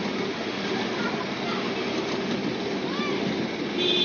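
Small museum toy train running steadily along its track, a continuous rumble with light wheel clicks. A steady high tone sets in near the end.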